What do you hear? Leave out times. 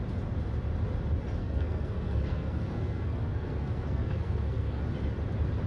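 Volvo 8700LE city bus on the B7RLE chassis under way, heard from inside the passenger cabin: its diesel engine and road noise make a steady low drone that holds even throughout.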